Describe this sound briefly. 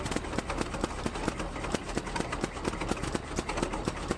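Antique stationary gas engine running steadily with rapid, even firing pulses.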